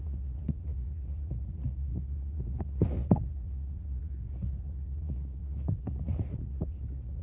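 Scattered soft taps and knocks of hands pressing and crimping calzone dough on a nonstick mat, over a steady low hum.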